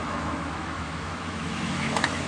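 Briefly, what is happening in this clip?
A road vehicle passing by.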